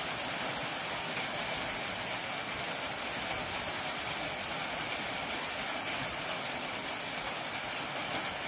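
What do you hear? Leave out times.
Heavy rain falling steadily, a constant rushing hiss of water.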